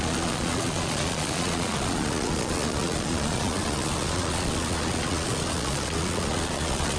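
Steady rush of a mountain stream's waterfall cascade, white water tumbling over boulders.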